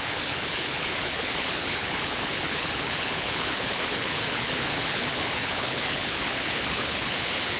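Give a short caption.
Strong windstorm gusts, around 40 mph, rushing through the leafy crowns of tall trees: a steady rustling rush that grows slightly louder.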